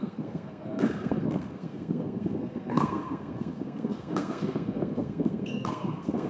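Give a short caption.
Pickleball rally.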